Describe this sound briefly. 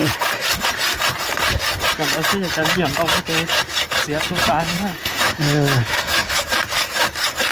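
Hand saw cutting through wood in quick, regular back-and-forth strokes.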